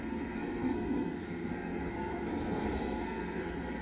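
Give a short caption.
Double-stack intermodal freight train rolling past: a steady rumble of the container well cars' wheels on the rails.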